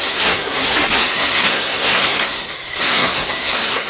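Large clear plastic bag full of fried krupuk crackers crinkling and rustling irregularly as its neck is gathered and twisted shut by hand.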